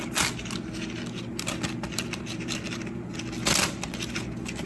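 Seasoned rutabaga fries sliding out of a plastic bowl into a zip-top plastic bag: quiet rustling of the bag with light taps, two sharper taps about half a second in and nearly four seconds in.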